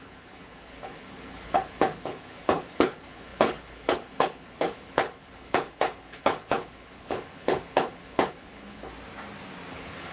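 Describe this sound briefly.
Rubber mallet knocking the glued rails and stiles of a wooden raised-panel door frame together.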